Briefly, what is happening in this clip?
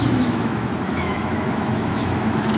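A cat meowing over a steady background hum, with short high chirps now and then.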